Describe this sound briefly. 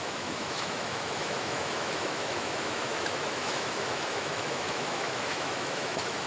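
A shallow river rushing over rocks and rapids.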